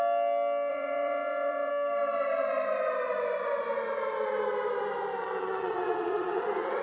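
Civil-defense-style curfew siren sounding over the town. It holds one steady tone for about three seconds, then slides slowly down in pitch and begins to rise again near the end.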